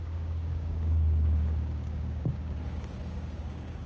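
Low rumble of a car heard from inside the cabin, swelling about a second in, with a single sharp knock about two and a half seconds in.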